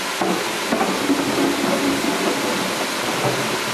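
Vegetable-peeling machine in a processing room: a steady rushing, hissing noise like running water and machinery, with a few light knocks as potatoes tumble from a plastic crate into its steel drum.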